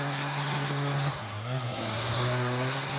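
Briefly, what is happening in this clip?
Farm stock diesel pulling tractor running hard under load on the sled.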